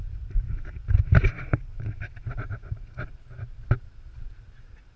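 Irregular footsteps and knocks of a handheld camera on a hiking trail, over a continuous low rumble of movement on the microphone.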